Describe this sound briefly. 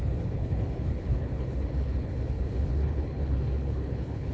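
Low rumble of a car driving through city traffic, heard from inside the vehicle.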